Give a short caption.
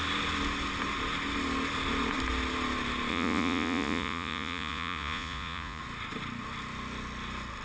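Off-road motorcycle engine running under way, its pitch rising and falling as the throttle is opened and eased over a rough dirt track, with a steady rush of wind and chassis noise.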